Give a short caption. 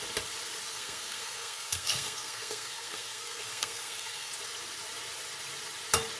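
Namak para dough pieces deep-frying in hot oil in a wok, a steady sizzle. A few sharp metal clicks come from the slotted spoon stirring them against the pan.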